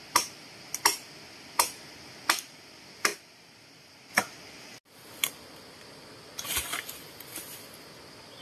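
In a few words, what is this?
knocking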